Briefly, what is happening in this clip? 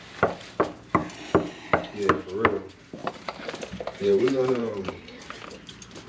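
A hotel room door.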